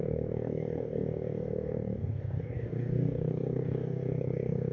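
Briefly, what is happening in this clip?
Motorcycle engine idling with an even low pulse.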